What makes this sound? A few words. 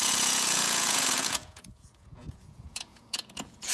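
impact driver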